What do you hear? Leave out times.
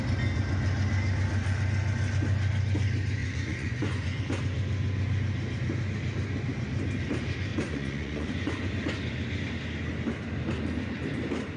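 Amtrak passenger train passing close by.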